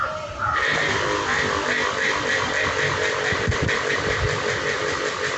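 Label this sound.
electric motor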